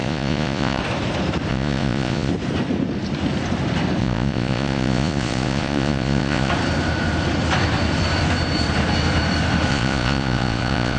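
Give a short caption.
Freight train of open wagons rolling past with a steady rumble and wheels clattering on the rails.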